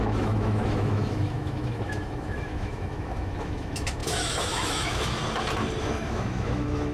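Diesel railcar running steadily on the line, heard from aboard: a low, even engine hum with wheel and track noise, and two sharp clicks about a second and a half apart midway through.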